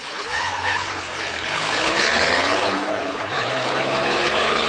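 Rally car engine revving hard as the car accelerates out of a tarmac hairpin. The pitch climbs, drops sharply at a gear change about three and a half seconds in, then climbs again.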